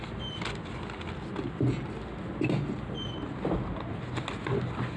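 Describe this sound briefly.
Hands handling paper and a cardboard box: irregular taps, knocks and rustles as the box is picked up and opened.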